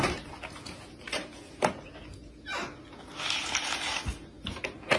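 A plastic gallon milk jug being handled: a thump at the start, then scattered clicks and rustles as the cap comes off, a soft pour of milk onto cereal about three and a half seconds in, and clicks as the blue plastic cap is screwed back on.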